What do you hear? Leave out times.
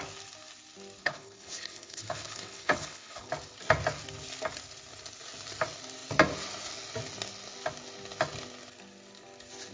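A silicone spatula stirring and turning hot pork pieces in a nonstick air fryer basket, with irregular knocks and scrapes against the basket and a light sizzle from the food.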